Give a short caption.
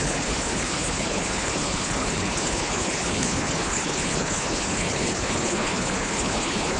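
Steady rain falling, an even hiss with no breaks or changes.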